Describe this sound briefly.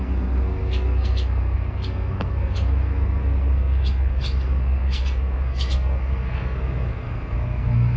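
Barn swallow giving short, high chirps at its nest over a steady low outdoor rumble.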